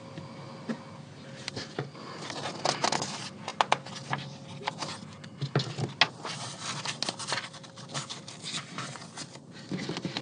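A pencil marking book pages through the slots of a ruler, with paper rustling and scraping and many small clicks and taps as the ruler and pages are handled. The clicks come thickest in the middle stretch.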